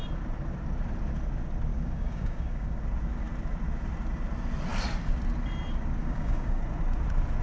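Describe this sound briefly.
Steady low engine and tyre rumble inside the cabin of a Mahindra Bolero cruising along a highway.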